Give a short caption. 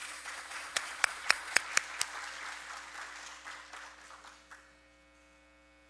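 An audience applauding.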